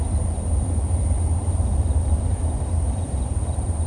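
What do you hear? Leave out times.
Open-field ambience.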